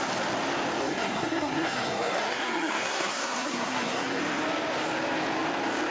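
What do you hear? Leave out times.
A pack of dirt late model race cars racing around a dirt oval, their V8 engines running together in a steady loud drone whose pitch keeps rising and falling as cars pass.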